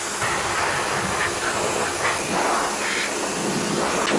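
Pressure washer jet blasting water onto a steel Wheel Horse mower deck: a loud, steady hiss with the spray splattering off the metal, over a faint steady hum.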